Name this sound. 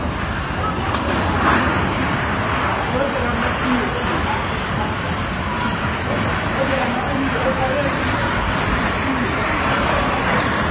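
wind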